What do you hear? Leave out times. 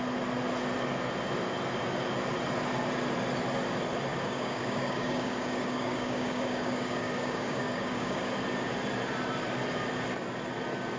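Steady mechanical hum and whir inside a moving Ferris wheel gondola, with one low steady tone over an even rush of noise.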